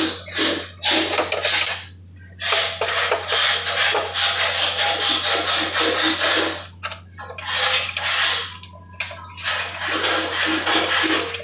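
Repeated rasping strokes of hand work rubbing on a motorcycle engine crankcase, coming in runs of quick strokes broken by short pauses.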